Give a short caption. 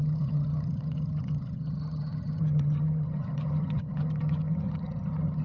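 Mountain bike rolling on pavement: the tyres hum, stepping up and down in pitch as the speed changes, over steady wind rush on the microphone, with scattered small rattles and knocks from the bike.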